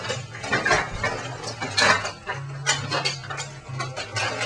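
Paper and packaging rustling and crinkling as a present is handled and unwrapped on the floor, in a run of short, sharp crackles and clicks.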